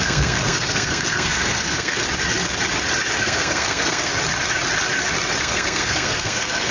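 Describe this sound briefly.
Heavy rain falling steadily, with water streaming off the porch roof edge in runoff; a steady high-pitched tone sits underneath the rain.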